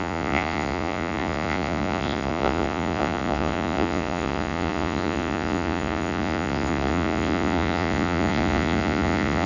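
Staten Island Railway R44 subway train approaching along the track, its running noise slowly growing louder. A few sharp clicks sound in the first four seconds, and a low hum comes in about seven seconds in.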